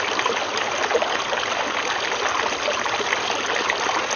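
Shallow stream running over stones: a steady, even babble of flowing water.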